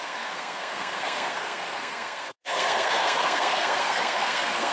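River rapids rushing over and around boulders, a steady wash of water. About two and a half seconds in the sound cuts out for an instant and comes back louder.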